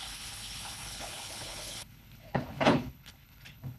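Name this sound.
water tap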